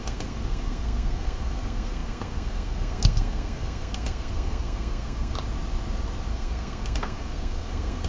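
Sparse clicks of a computer mouse and keyboard, about seven in all with several in quick pairs, as PCB tracks and vias are placed in KiCad, over a faint steady hum.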